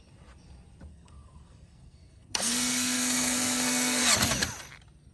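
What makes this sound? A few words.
electric screwdriver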